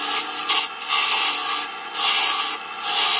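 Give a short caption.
Turning tool cutting a spinning wood blank on a lathe, taking it down to a round plug. It begins as a steady cutting hiss over the lathe's hum.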